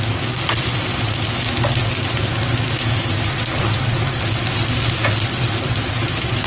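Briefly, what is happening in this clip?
Shami kababs shallow-frying in oil on a flat tawa: a steady sizzle with scattered sharp pops, over a low steady hum.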